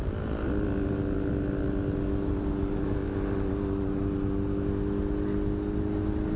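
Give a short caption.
Honda CBR600RR inline-four engine running steadily at cruise under wind rush.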